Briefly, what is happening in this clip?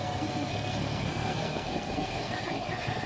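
Small motorcycle engine of a tuk-tuk running steadily in slow traffic.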